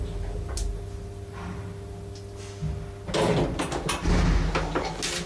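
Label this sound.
elevator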